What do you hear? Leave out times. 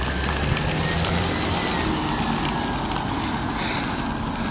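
Steady rush of wind and road noise from riding a bicycle on asphalt, with a car driving past.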